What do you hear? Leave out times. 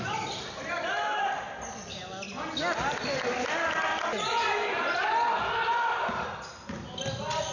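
Basketball game sounds in a gym: the ball bouncing on the hardwood court and players' voices calling out, echoing in the large hall.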